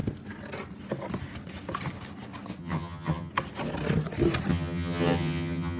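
Shrink-wrapped vinyl record box set scraping and rubbing against its cardboard shipping carton as it is pulled out, with scattered knocks and rustles, then a loud thump near the end as it is set down on a wooden table.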